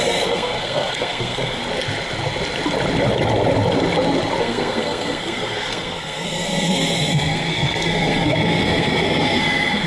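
Scuba breathing heard through an underwater camera: a regulator's hiss near the start and again about two-thirds of the way in, with gurgling exhaust bubbles in between and after.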